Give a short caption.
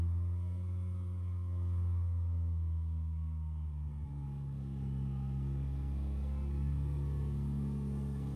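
Mitsubishi Evo VIII with aftermarket GSC S2 camshafts and a Greddy exhaust, idling just after being started.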